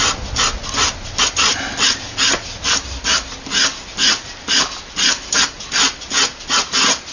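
Pastel pencil lead held flat on its side, rubbed back and forth across textured pastel paper in a quick, even rhythm of scratchy strokes, several a second.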